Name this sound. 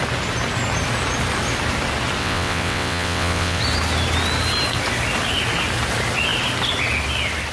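rain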